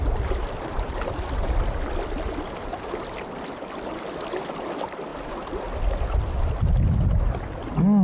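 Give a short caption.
Creek water running steadily over a shallow rocky bed.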